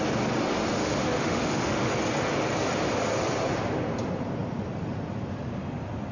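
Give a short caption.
FDJP-24 walk-behind laser screed with hydraulic drive running steadily as it levels fresh concrete, a constant low engine hum under loud hiss.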